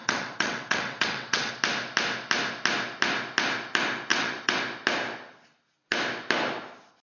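Small hammer driving a small nail into the wooden frame of an old cupboard door panel: quick, even taps, about three a second, then a short pause and one final tap.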